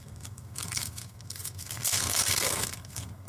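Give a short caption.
Trading-card pack wrappers being torn open and crinkled, in three short bursts.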